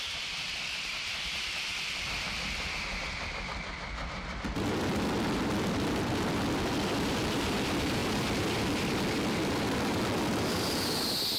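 Fireworks finale: a barrage of firework bangs so dense that they merge into one continuous rumble. It steps up louder about four seconds in.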